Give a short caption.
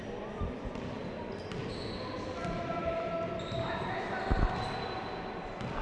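A basketball bouncing and hitting the hardwood floor of an echoing gym, with players' voices.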